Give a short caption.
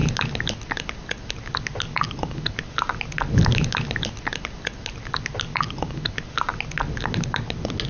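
Hair being combed and played with close to the microphone: dense crackling and scratching.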